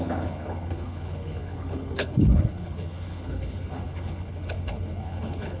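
Steel C-clamp being screwed down on an old brake pad to push the brake caliper piston back. There is a sharp metallic click about two seconds in, followed at once by a short low thud, then a couple of lighter ticks later, over a steady low hum.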